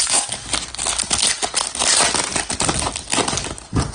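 Foil wrapper of a trading-card pack being torn open and crinkled by hand: a run of irregular sharp crackles that thin out near the end.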